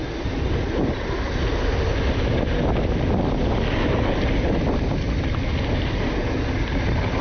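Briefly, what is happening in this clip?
A mountain bike rolling fast down a gravel and hardpack trail: a continuous rumble of tyres on loose stones, with the bike's chain and parts rattling over the bumps.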